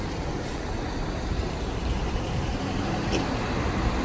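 Road traffic going by: steady tyre and engine noise from a pickup truck and cars passing close.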